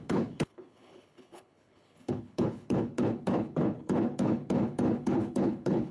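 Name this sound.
hammer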